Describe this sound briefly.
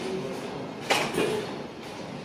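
Gym background with a few sharp metal clanks of weights.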